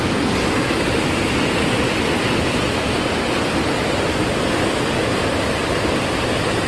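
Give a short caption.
Whitewater of a rocky mountain stream rushing over boulders: a loud, steady noise of water with no break.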